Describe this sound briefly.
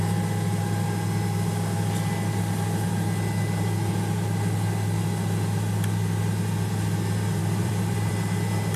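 Helicopter engine and rotor noise heard from inside the cabin: a steady low drone with a few faint steady higher tones, unchanging throughout.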